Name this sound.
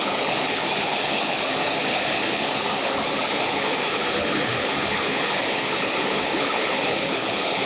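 hair dryer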